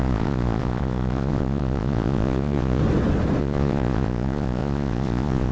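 Ocean surf washing against a rock shelf, mixed with wind buffeting the microphone: a steady rushing noise heavy in the low end.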